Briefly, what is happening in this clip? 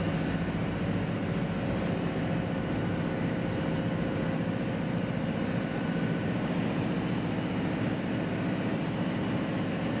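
Worthington OF5S-2 reciprocating natural gas compressors running steadily in a compressor station: a loud, even industrial din with a steady low hum under a strong hiss, unchanging throughout.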